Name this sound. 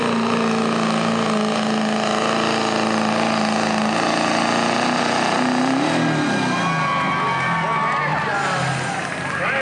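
diesel truck engine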